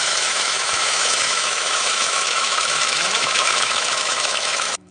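Blended tomato poured into a saucepan of hot oil, sizzling and spattering loudly; the sizzle cuts off suddenly near the end.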